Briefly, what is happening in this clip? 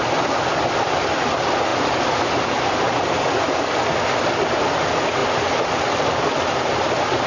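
A stream's water running steadily.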